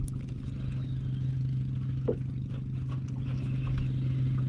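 A motor running steadily at an even pitch, with one sharp click a little over two seconds in.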